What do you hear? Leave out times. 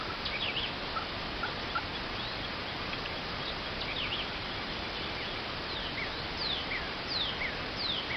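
Wild turkey gobbling faintly, with many short, high chirps of small birds scattered throughout over a low hiss.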